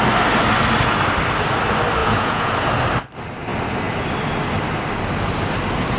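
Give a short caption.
City bus driving past close by under the concrete roof of a covered bus station, a steady noise of engine and tyres.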